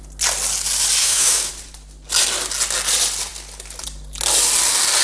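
Protective plastic film being peeled off the glossy plastic top of a robot vacuum, in three long pulls of a second or so each with short pauses between.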